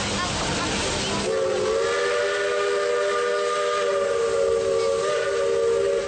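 Steam locomotive whistle blowing one long blast, a chord of several notes sounding together, starting about one and a half seconds in and stopping just after six seconds.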